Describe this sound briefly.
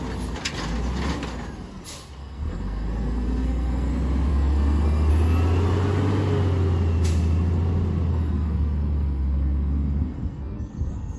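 Automated side-loader garbage truck working the street. Knocks and clatter come as its hydraulic arm handles a recycling cart.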